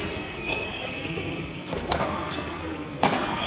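Badminton rally: sharp racket strikes on the shuttlecock, one at the start, one about two seconds in and the loudest near the end, over the steady background noise of the hall.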